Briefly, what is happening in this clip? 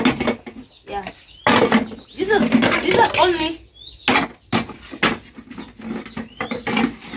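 Metal dishes and cups clinking and clattering as they are stacked into a metal cooking pot (sufuria), with a woman talking over it.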